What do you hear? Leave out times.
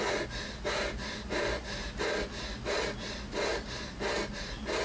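A man panting hard, out of breath from an all-out Tabata rowing workout.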